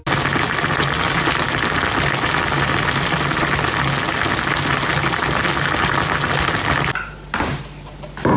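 Food cooking on a stovetop: a steady crackling sizzle that cuts off about six and a half seconds in. A few knocks follow, one of them sharp and loud about a second later.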